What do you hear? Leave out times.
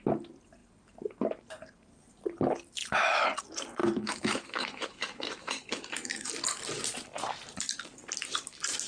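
Close-miked crunching and chewing of fried sweet potato cheese sticks with a crisp golden wrapper.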